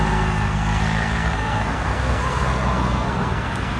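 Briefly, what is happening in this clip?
Road traffic going by close at hand.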